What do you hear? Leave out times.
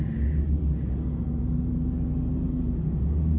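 Steady low rumble of road and engine noise inside a moving car's cabin.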